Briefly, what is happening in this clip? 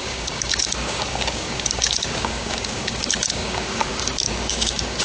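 .380 ACP cartridges being pressed one at a time into a micro pistol's magazine.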